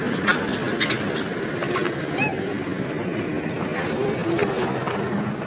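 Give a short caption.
A few faint, short squeaks from a small monkey, with scattered light clicks and ticks, over a quiet outdoor background.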